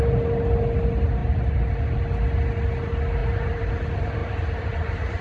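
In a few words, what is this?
siren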